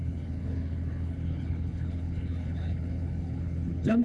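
A steady low hum with faint, distant voices over it, from the crowd around the ground.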